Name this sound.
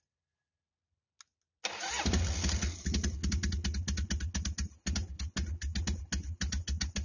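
motorcycle engine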